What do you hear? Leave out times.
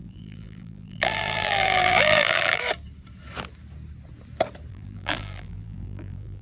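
Cordless drill driving a screw through a metal bracket into a pole.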